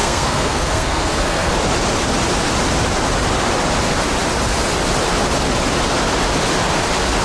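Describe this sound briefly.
Steady hiss-like noise with no tune or beat, a noise passage within an experimental black metal track.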